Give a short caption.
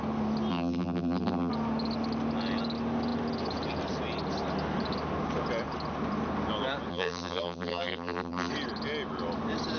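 The engine of a custom VW Super Beetle rat rod drones steadily under way, heard from inside the car over road noise. Its pitch holds for long stretches.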